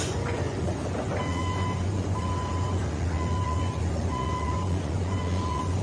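Electric Hyundai reach truck's warning beeper sounding about once a second, each beep a steady high tone about half a second long, starting about a second in, over the steady hum of its hydraulic pump motor as the mast lifts a loaded pallet. A single sharp click comes just at the start.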